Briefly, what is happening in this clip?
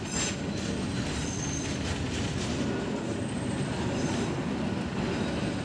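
Bangladesh Railway passenger train (Balaka Commuter) running on the track, heard from beside its carriages: a steady rumble of wheels on rails with high wheel squeal coming and going and scattered rail-joint clicks.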